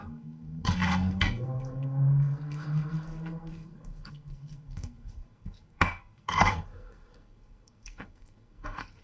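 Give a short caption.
A wooden spoon knocking and scraping in a wooden bowl as rice and stir-fried gopchang are mixed: irregular soft knocks and clicks throughout.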